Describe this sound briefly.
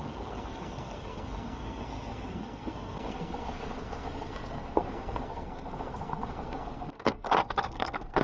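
Sailboat under engine: a steady rush of engine, wind and water noise.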